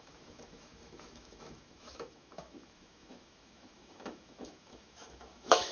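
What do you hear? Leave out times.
Light clicks and ticks of a hand screwdriver turning out a screw from the plastic heater wiring cover on a tumble dryer's metal back panel.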